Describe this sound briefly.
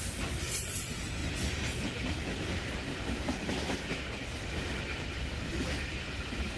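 A freight train rolling past at close range: a steady heavy rumble of the wagons, with the wheels clacking over the rail joints.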